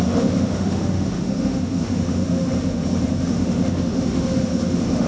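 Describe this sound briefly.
Diesel locomotive engine running with a steady low drone while the locomotive travels along the track.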